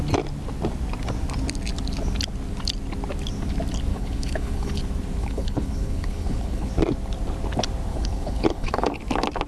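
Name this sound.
boat engine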